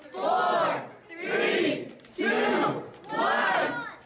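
Excited voices shouting in four loud bursts about a second apart, each rising and falling in pitch.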